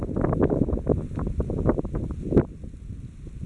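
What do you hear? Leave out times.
Wind buffeting the microphone throughout.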